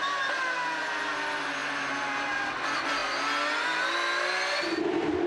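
Porsche 911 GT3 Cup race car's flat-six engine heard from inside the cockpit: the revs sink, then climb hard with a gearshift break about three seconds in. About a second before the end the sound cuts to a different, steadier engine note from another car on track.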